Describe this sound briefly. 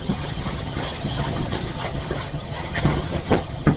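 Soft footsteps along a hallway.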